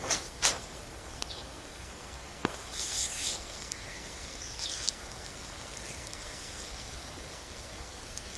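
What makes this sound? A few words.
grass rustling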